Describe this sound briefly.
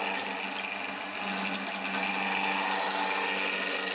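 Wood lathe spinning a wooden spindle while a hand-held turning tool cuts it, a steady rough hiss of cutting over the lathe's steady hum.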